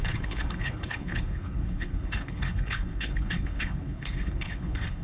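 Small hand tap being turned in a brass threaded insert to clear leftover 3D-printed plastic from the threads: a run of irregular small clicks and creaks, several a second.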